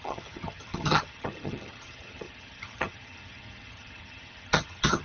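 Computer keyboard being typed on: quick clusters of key clicks in the first two seconds, a lone click at about three seconds, then a few louder key strikes near the end.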